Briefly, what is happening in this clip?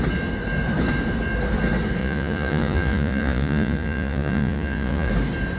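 Container freight train wagons rolling past close by: a steady rumble with wheels clattering over the rail joints, and a steady high tone over it.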